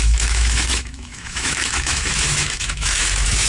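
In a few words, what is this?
plastic wrapping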